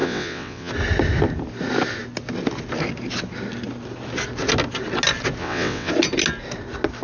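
Irregular clicks, knocks and rustling of hands pulling at a car's plastic interior trim and carpet at the foot of the door pillar, with a brief louder rustle near the end.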